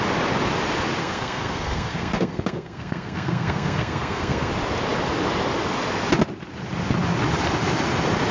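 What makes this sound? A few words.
fireworks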